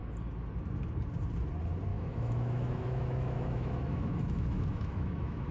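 Inside the cabin of an Audi A4 with a 2.0 TFSI four-cylinder running on petrol mixed with used engine oil, cruising: steady engine drone and road rumble, with a low hum swelling for about a second and a half a little after one and a half seconds in. The engine is in limp mode with the EPC light on.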